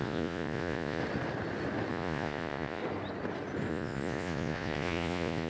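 Steady rumbling wind buffeting the microphone, with the road noise of a vehicle travelling along a concrete road, swelling slightly near the end.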